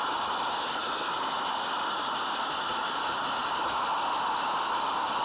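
Steady rushing running noise of a 16mm-scale garden railway train moving along its track, heard close up from on board.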